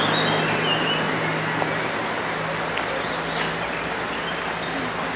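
Outdoor ambience: a steady rushing background noise with a low hum, and a few short bird chirps near the start and again about three seconds in.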